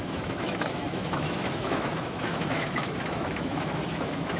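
Narrow-gauge War Department Light Railway wagons rolling along the track: a steady rumble with irregular clicks and rattles from the wheels running over the rails.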